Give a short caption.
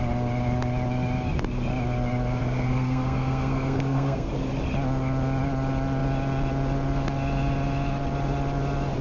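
Benelli TNT 300 parallel-twin motorcycle with a loud aftermarket exhaust, ridden hard. The engine note climbs in pitch through each gear and drops back at each upshift, again and again, over a steady rush of wind.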